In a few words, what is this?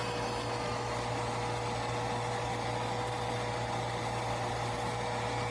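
hair dryer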